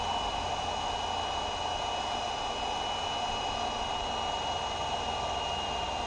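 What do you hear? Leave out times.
Hand-held electric drill boring into steel.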